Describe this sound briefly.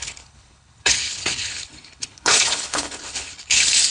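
Sugarcane stalks being cut with a blade.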